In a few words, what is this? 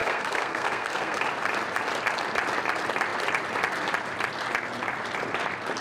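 audience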